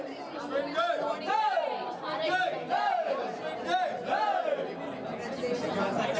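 Crowd chatter: many people talking and calling out over one another at once in a packed hall.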